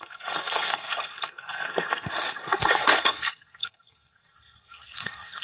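Shallow muddy water sloshing and splashing, with gritty crunches, as someone wades through it barefoot. The sound is loudest about three seconds in, stops for about a second and a half, and comes back faintly near the end.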